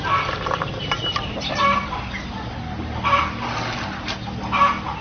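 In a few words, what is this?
chicken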